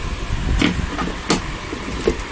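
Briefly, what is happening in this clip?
A few sharp clicks and light knocks from the satellite receiver's sheet-metal case being handled and opened, over a steady low rumble.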